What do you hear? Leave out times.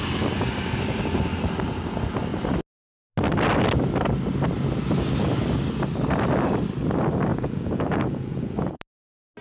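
Loud road and wind noise from a vehicle on the move, with wind rumbling on the microphone. It comes in two stretches that start and stop abruptly.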